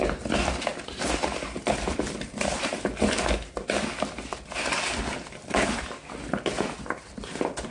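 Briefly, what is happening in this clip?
A gloved hand tossing oil-coated raw potato sticks in a bowl.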